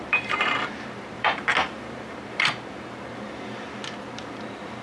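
Brass cartridge cases and bullets clinking as they are handled at a reloading bench: a short rattle near the start, then a few sharp clicks as a case is set into the shell holder of a single-stage reloading press.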